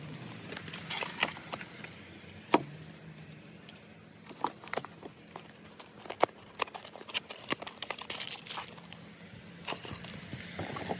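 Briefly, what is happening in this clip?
Cardboard boxes and packaging being handled: irregular taps, knocks and rustles as small camera boxes are lifted out, their flaps opened and bagged cables set down.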